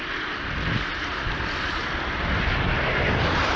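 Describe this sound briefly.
Wind rushing over a cyclist's camera microphone, with road rumble underneath, while riding.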